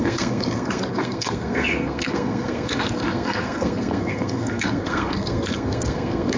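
Close-up chewing and biting of santol fruit: irregular small mouth clicks, a few each second.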